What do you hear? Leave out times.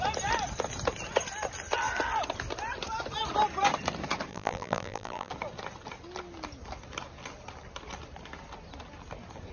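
Horses' hooves clip-clopping on a tarmac road as horses trot past pulling light carts. The hoofbeats grow louder and fade as each horse passes, over the chatter of a crowd.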